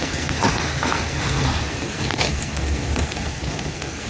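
Light rain falling, a steady soft patter with a few sharp taps scattered through it.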